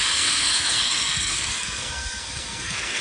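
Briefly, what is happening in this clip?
Steam hissing from Nickel Plate Road 765, a 2-8-4 Berkshire steam locomotive.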